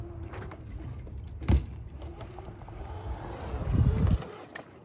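Bicycle riding with a low rolling rumble, one sharp knock a little under two seconds in, and a louder rumble swelling around four seconds that stops abruptly.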